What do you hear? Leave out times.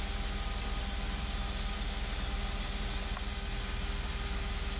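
Engine of a truck-mounted crane running steadily while it holds a bronze bell up on its hook.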